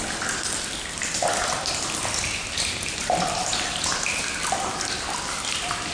Differdange, Luxembourg - Soft rain
A soft rain in an underground mine. This is a quiet ambience.